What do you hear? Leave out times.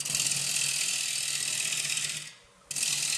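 Bowl gouge cutting a spinning basswood bowl blank on a wood lathe at 1400 RPM: a steady hiss of shavings in long passes, broken about a dozen times by short gaps where the tool comes off the wood.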